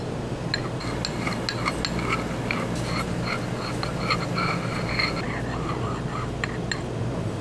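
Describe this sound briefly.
Metal palette knife clicking and clinking against the plate and the metal cake turntable as whipped cream is spread.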